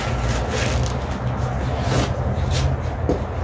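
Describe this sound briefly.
Disposable gloves being peeled off and pulled on: soft rubbery rustling with a few brief swishes.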